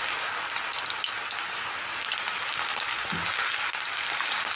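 Besan-coated okra strips, just added to hot oil in a kadhai, deep-frying: a steady sizzle with many sharp crackles and pops.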